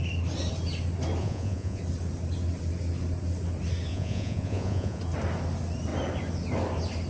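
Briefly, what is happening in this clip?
Birds chirping and calling in the background over a steady low hum, with a few short scattered noises.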